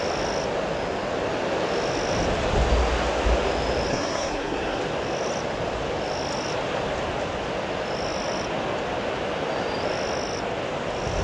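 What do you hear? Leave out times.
Strong wind blowing over the waterhole webcam's microphone as a steady rush.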